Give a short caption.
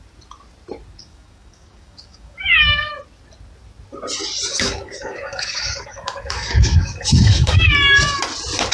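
Stray tabby cat meowing very loudly and over and over, each meow a falling cry.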